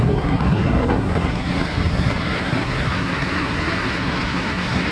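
Wind rushing over the microphone, a steady loud noise with a low rumble underneath.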